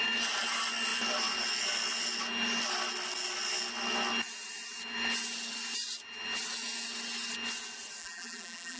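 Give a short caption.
Laguna 1836 wood lathe running at speed with a steady motor whine.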